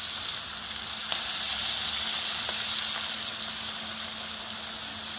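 Chickpea, potato and onion fritter batter deep-frying in hot mustard oil in a kadhai: a steady sizzling hiss with scattered small pops and crackles.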